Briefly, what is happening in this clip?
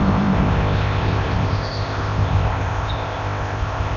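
Outdoor background.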